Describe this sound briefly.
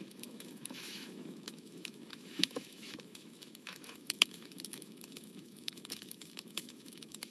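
Pencil and paper being worked.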